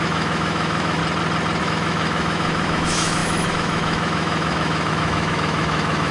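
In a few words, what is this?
truck engine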